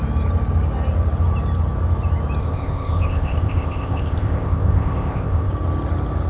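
Distant ATR 72-600 turboprop landing: a steady low rumble with an even engine tone over it. Small birds chirp faintly about two to three seconds in.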